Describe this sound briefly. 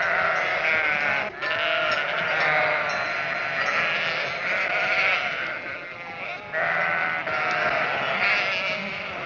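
A flock of sheep bleating continuously, many calls overlapping.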